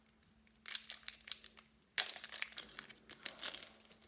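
Thin plastic packet of soft clay crinkling as it is handled and squeezed open. It comes in two bursts: a short one about half a second in and a longer one from the middle onward.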